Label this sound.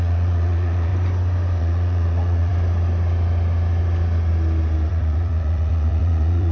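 dump truck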